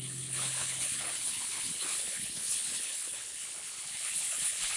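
Steady high outdoor hiss with faint small ticks, as a low guitar note dies away in the first second.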